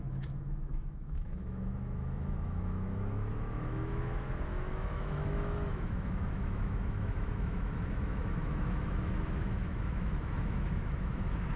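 Cadillac DeVille's 4.6 L Northstar V8 accelerating hard, heard from inside the cabin with the windows down: the engine note climbs for several seconds, falls at a gear change about five and a half seconds in, then runs on under heavy wind and road noise.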